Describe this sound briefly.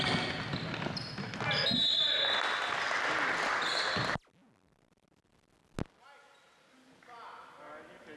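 Basketball game on a hardwood gym floor: the ball bouncing and thudding among players' indistinct shouts and calls.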